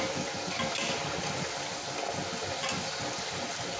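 Soya chunks deep-frying in hot oil in a kadai, a steady sizzle, with the slotted spoon turning them and knocking sharply against the pan about a second in, and more lightly near the three-second mark.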